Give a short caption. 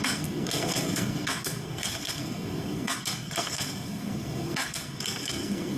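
Airsoft shotgun being fired over and over.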